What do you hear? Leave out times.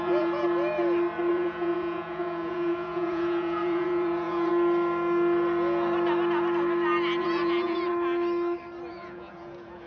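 Ship's horn sounding one long continuous blast.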